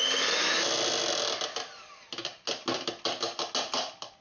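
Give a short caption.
Electric hand mixer beating egg whites stiff in a plastic beaker.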